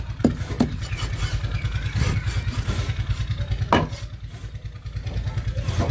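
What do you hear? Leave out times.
Cleaver chopping through a large fish into a wooden log chopping block.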